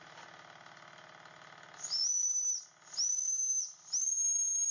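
Late-1930s Jensen No. 25 live-steam engine running with a steady rhythmic beat. About two seconds in, a steam whistle gives three shrill blasts of about a second each, each rising slightly in pitch as it starts.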